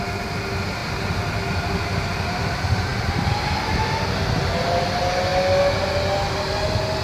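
Z 24500 (TER 2N NG) double-deck electric multiple unit moving past, with a low rumble from the running gear and an electric traction whine that rises in pitch through the second half as it accelerates.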